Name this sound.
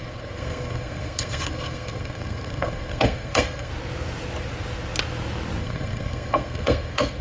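hand saw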